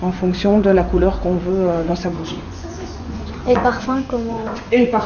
Court-St.-Étienne, Belgique - candle manufacturer
Children are recording a candle manufacturer. This place is a workshop where big candles are made and sold. Children are 6-8 years old.
Court-St.-Étienne, Belgium, 24 May 2015